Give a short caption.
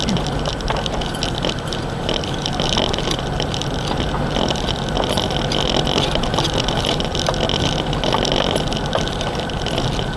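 Off-road 4x4 driving slowly over a rough stony track.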